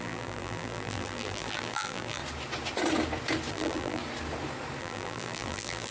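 Aluminium pressure cooker lid being fitted onto the pot and closed: a sharp metal click about one and a half seconds in, then a short clatter of metal knocks as the lid seats and the handles are brought together.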